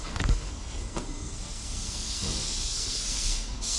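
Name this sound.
hiss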